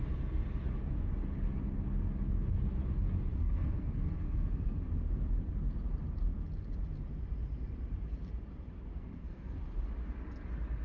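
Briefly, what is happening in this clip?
Car driving along a town road.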